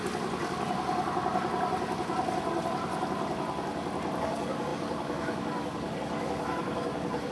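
A boat's engine running steadily with an even pulsing note, driving the sailboat along.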